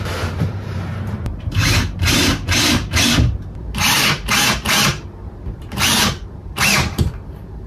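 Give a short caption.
Power drill running in a string of short bursts.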